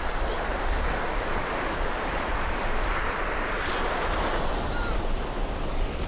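Ocean surf breaking on a beach, with wind rumbling across the microphone. The wash swells for a second or two around the middle.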